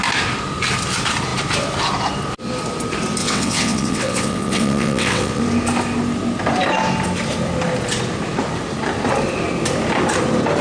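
Electric pet hair clipper running with a steady thin whine, with scattered clicks and taps from the grooming. The whine cuts off about two seconds in and comes back near the end.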